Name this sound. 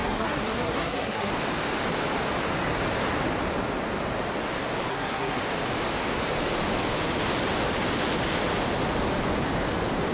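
surf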